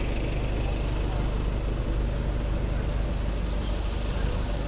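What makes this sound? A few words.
vehicle engine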